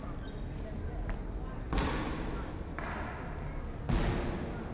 Sun Yat-Sen Memorial Hall, Xinyi District - Guards ritual performances